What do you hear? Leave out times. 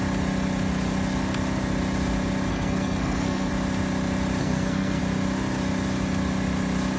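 An engine idling steadily, a constant hum that holds the same speed throughout.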